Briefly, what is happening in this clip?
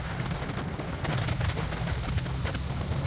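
Motorcycle riding along at road speed: a steady low engine drone under wind noise buffeting the microphone.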